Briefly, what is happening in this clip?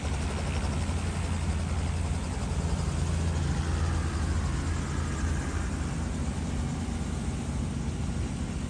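Light Robinson helicopter running.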